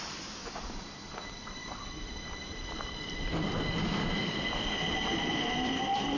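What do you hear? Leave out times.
Stockholm metro train.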